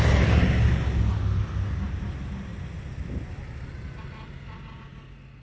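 A fire truck's engine rumbling low and steady, then fading away, until the sound cuts off to silence just before the end.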